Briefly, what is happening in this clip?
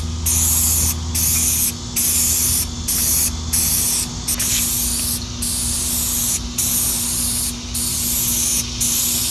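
Aerosol spray-paint can hissing as a coat of paint goes onto a door.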